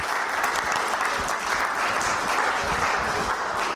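Audience applauding steadily with many hands clapping; it cuts off abruptly near the end.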